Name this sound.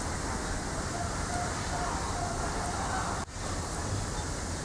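ambient noise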